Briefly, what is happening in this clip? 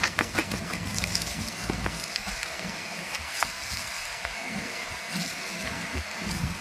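Scissors snipping through the tape and black plastic wrapping of a parcel, the plastic crinkling as it is handled.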